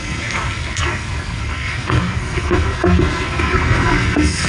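Steady low rumble with a faint murmur of voices. About half a dozen short sharp clicks and knocks fall irregularly through the middle and latter part.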